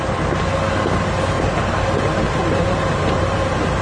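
Keiyo Rinkai Railway KD60 diesel locomotive idling, a steady low hum with a few faint clicks.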